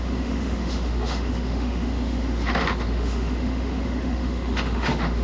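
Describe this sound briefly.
Diesel engines of a JCB 3DX backhoe loader and farm tractors running steadily, with a few sharp knocks and clanks as the backhoe loads mud into a tractor trolley.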